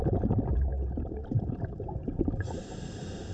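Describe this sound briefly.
Scuba diver breathing through a regulator underwater.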